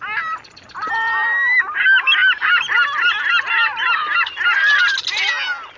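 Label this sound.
birds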